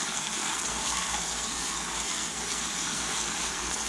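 Ground beef frying in a saucepan with a steady sizzle.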